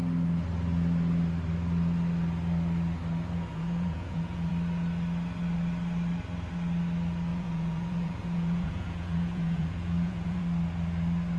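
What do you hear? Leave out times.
Lamborghini Aventador SV's 6.5-litre V12 idling with a steady, deep drone.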